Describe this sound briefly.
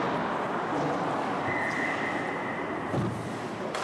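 Ice hockey practice in an indoor rink: a steady wash of skates scraping the ice, broken by a few sharp knocks of sticks and pucks.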